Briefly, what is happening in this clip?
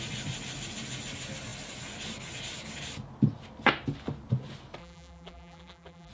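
A wet whetstone being scrubbed by hand with a small block.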